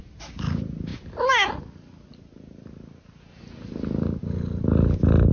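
A tabby-and-white kitten gives one short meow that wavers up and down in pitch about a second in, then purrs quietly from about three and a half seconds in.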